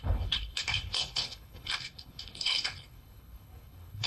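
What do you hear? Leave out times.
Pencil scratching on sketchbook paper in short, irregular shading strokes, faint and clustered.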